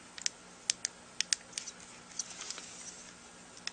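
Small stainless steel tool ticking and scraping lightly against a hard rubber tenor sax mouthpiece while smoothing epoxy putty in its baffle: a scattering of faint, sharp, irregular ticks.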